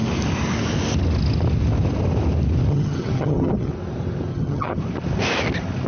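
Steady low rumble of wind buffeting a phone's microphone, with a few brief rustles from the phone being handled.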